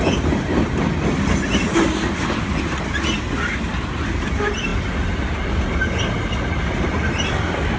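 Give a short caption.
Freight train's tank cars and covered hopper cars rolling past in a steady rumble.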